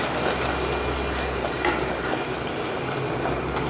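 Tomato and spice masala frying in oil in a steel pot, a steady sizzle as it is stirred with a wooden spoon, with one sharp tap of the spoon against the pot a little under two seconds in.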